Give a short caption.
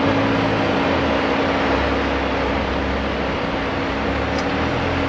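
Jeep Wrangler Rubicon's engine running steadily with a constant hum as the Jeep crawls slowly up a sandstone rock ledge, over a wash of steady noise.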